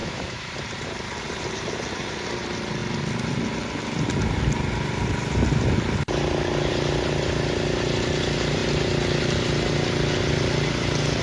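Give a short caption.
Walk-behind concrete power trowel's small gasoline engine running steadily as its blades finish a fresh concrete slab.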